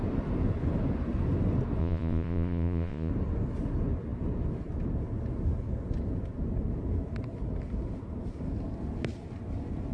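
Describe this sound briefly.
Inside a moving car's cabin: steady engine and tyre rumble while driving, with a few faint ticks.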